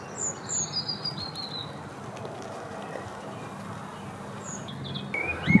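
Small birds chirping: a quick run of short, high chirps in the first two seconds, and another brief chirp or two near the end, over a steady outdoor hiss.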